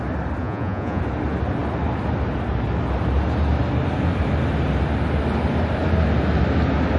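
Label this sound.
traffic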